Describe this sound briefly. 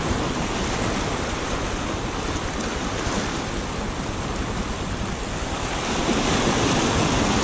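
Sea surf washing over and around rocks: a steady rush of breaking waves.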